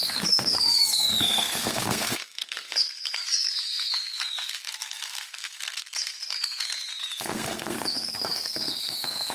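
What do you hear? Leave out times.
Fireworks fired in quick succession from a handheld rotating multi-barrel launcher: continuous crackling and popping.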